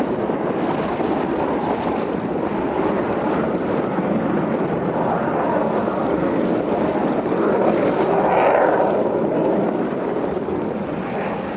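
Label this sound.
wind and water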